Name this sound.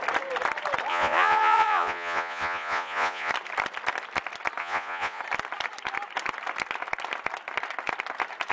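applause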